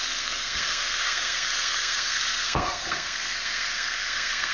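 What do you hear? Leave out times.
Stir fry of tempeh and vegetables sizzling steadily in a hot skillet while a wooden utensil stirs it.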